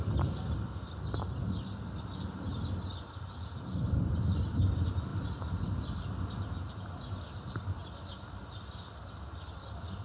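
Distant thunder rumbling low: one roll fading at the start and another swelling about three and a half seconds in. Small birds chirp throughout.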